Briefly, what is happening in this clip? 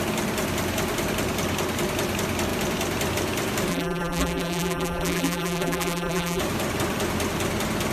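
Raschel warp knitting machine running at speed: a loud, steady, very fast mechanical clatter with a steady hum underneath.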